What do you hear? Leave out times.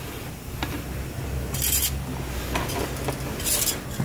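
Engine oil dipstick being slid out of and back into its tube.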